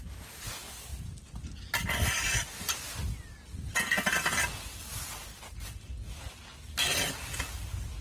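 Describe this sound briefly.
A rake dragging dry leaves across a concrete pavement.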